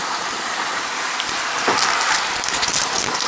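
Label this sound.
waves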